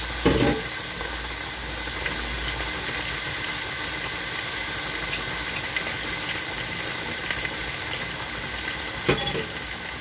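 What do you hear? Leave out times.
Olive oil sizzling steadily in a pot around a whole chicken and chopped onion, with scattered small pops and spits.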